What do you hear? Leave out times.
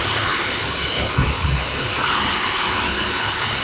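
A spinning brush scrubbing sprayed carpet cleaner into carpet.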